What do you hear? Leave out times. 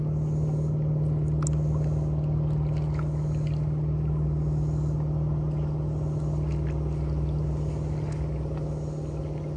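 Water lapping against shoreline boulders, with a few small splashes, under the steady drone of a motorboat engine running out on the lake.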